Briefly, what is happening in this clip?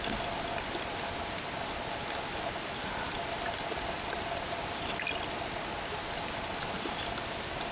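Underwater ambience of a shallow coral reef flat picked up by a camera on the bottom.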